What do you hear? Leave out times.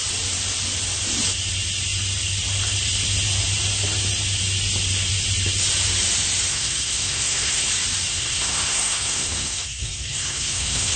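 Neiko 31207A HVLP mini gravity-feed spray gun hissing steadily as it sprays base coat onto a car bumper.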